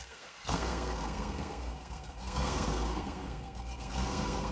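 Cold start of a cammed 2014 Chevrolet Silverado's 5.3 V8 with long-tube headers and a catless Y-pipe: the engine catches suddenly about half a second in and runs loud and uneven, surging a couple of times. The rough running is the way it starts in deep cold, which the owner calls weird and goofy.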